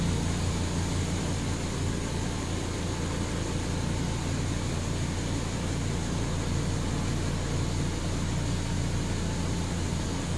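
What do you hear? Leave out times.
Audi R8's 5.2-litre V10 idling steadily with a deep, even hum.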